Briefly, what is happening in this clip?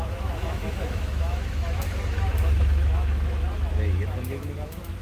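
Roadside vehicle noise.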